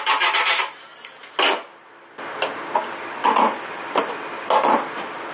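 Small corded rotary tool grinding out the edge of a hole in a plastic cooler lid, cutting off about half a second in. After a pause come several knocks and rubs of a plastic PVC elbow being pushed and worked into the widened hole.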